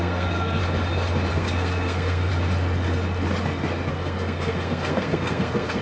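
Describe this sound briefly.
VIA Rail F40PH-2 diesel locomotive and its stainless-steel passenger coaches passing close by, the engine's drone building as it approaches.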